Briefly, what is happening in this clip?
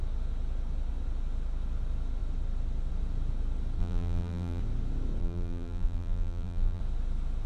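Steady low rumble of a car's engine and road noise heard from inside the cabin while creeping in slow traffic.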